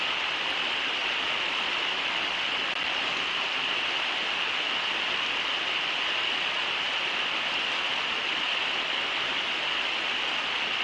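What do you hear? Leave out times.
Steady rush of river water flowing past the riverbank, even and unbroken.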